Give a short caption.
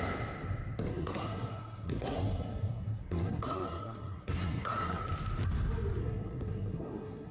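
A pickleball rally: a long string of sharp pops as paddles strike a plastic pickleball.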